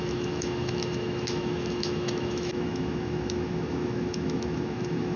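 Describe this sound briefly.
Sparse small clicks and ticks as excess adhesive vinyl is weeded from a sheet of cut letters, peeled away by hand and picked out with a craft knife tip, over a steady low hum.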